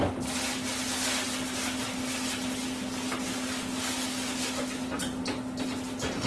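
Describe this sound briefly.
Kitchen noises at the stove.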